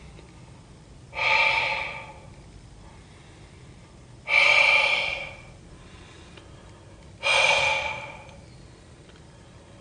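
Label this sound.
breathing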